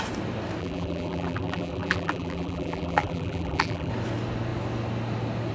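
A few short plastic clicks and taps as an Ethernet cable's RJ45 plug is handled and pushed into a router's port, over a steady low hum.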